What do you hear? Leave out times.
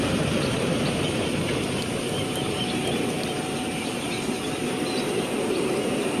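Twin jet engines of a Boeing 737 airliner at takeoff power as it lifts off and climbs away: a steady, even roar with no clear whine.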